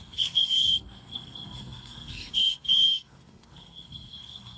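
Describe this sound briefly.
A songbird singing.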